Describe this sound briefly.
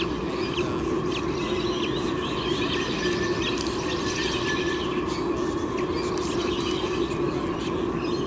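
Many short, high bird chirps and peeps in quick succession over a steady low hum.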